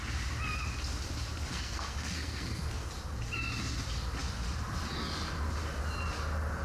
Negast forest, Waldteich, Pond, Rügen - Encounter with a boar
Mics are next to a pond. Imagine what´s going on...
Zoom F4 and diy SASS with PUI 5024